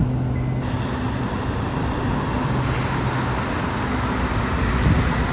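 A car driving through standing floodwater. Its engine hums low, under a steady rushing swish of water thrown up by the tyres.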